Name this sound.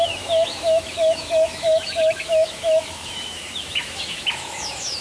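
owl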